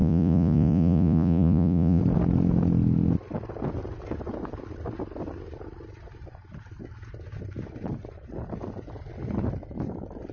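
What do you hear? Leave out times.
Motorcycle engine running under way, heard close up, its pitch stepping up and down several times as the speed changes.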